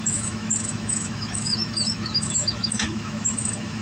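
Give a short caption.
Outdoor ambience of insects making short, high chirps that repeat irregularly over a low steady hum.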